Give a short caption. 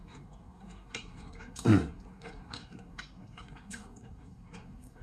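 Close-up chewing of a sauced boneless chicken wing: faint, irregular wet mouth clicks and smacks.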